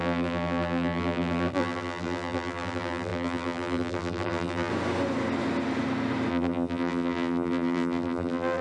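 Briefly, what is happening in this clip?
Hitachi 470 long-reach demolition excavator running steadily under work.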